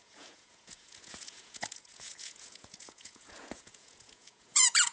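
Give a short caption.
A husky chewing a plush donut dog toy, with soft mouthing and blanket rustling.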